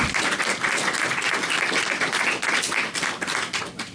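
Audience applauding, many hands clapping at once, dying away just before the end.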